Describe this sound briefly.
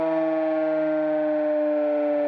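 GCS Model 5 eight-port siren sounding its noon test.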